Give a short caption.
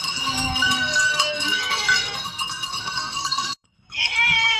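A mixed flock of sheep and goats on the move, many livestock bells ringing and clanking together without a break, with sheep and goats bleating now and then.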